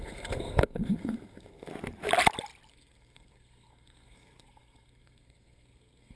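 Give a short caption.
Sea water splashing and sloshing over a waterproof GoPro camera housing bobbing at the surface. It comes in four loud bursts.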